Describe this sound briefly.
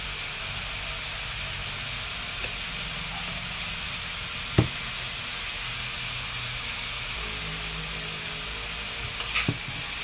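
Bitter melon and carrots sizzling as they stir-fry in a pan, with a steady hiss.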